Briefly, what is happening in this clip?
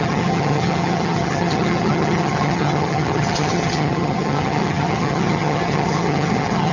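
Jet airliner's engines running at taxi idle, heard from inside the cabin: a steady hum with a few constant whining tones.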